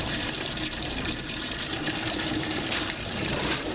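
Water running steadily from an outdoor standpipe tap into a plastic bucket.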